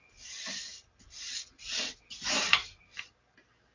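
Hands rubbing and sliding an adhesive silk screen transfer over a wooden sign board: about five short swishing strokes, the loudest near three seconds in.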